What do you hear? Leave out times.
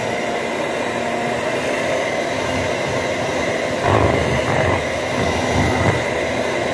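A steady whirring noise, like a small motor or fan.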